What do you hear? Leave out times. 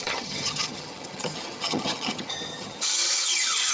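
Thin plywood being handled, with scattered knocks and clicks.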